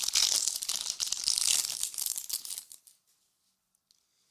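A foil trading-card pack wrapper being torn open and crinkled by hand, a busy crackle lasting about three and a half seconds.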